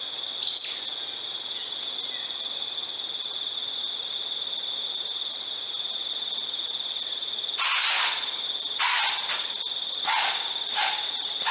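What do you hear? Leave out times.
Juvenile barred owl giving raspy, hissing begging screeches.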